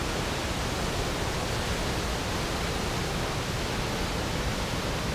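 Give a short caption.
Athabasca Falls: the Athabasca River's white water pouring over the falls and through the rock gorge, a loud, steady rushing.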